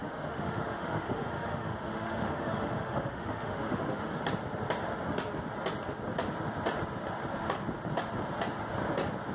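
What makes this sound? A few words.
toy drum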